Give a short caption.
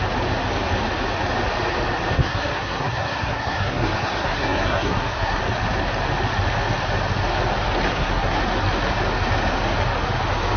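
Boat engine running steadily with a low rumble, under the broad rush of water churning at the hull and in the wake.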